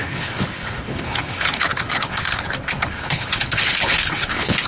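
Typing on a computer keyboard: rapid, irregular key clicks that start about one and a half seconds in.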